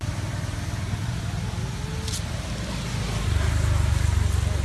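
A low, steady rumble that grows louder about three and a half seconds in, with a faint chirp and a single click partway through.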